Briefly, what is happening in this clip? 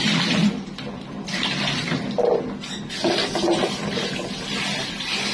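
Kitchen tap running into a bowl in the sink as something is rinsed by hand, the splashing rising and falling.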